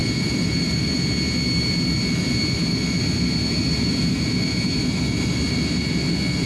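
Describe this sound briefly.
Cabin noise of a Tupolev Tu-154M climbing out after takeoff: the steady rumble of its three tail-mounted Soloviev D-30KU-154 turbofans.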